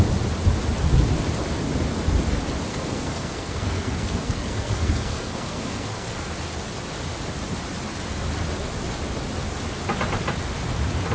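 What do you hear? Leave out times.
Heavy rain and strong wind in a thunderstorm.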